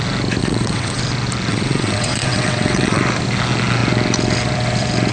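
A domestic cat purring quietly and steadily close by, swelling and fading with each breath.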